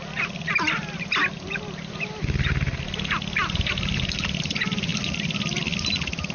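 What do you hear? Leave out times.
Sharp-tailed grouse on a lek.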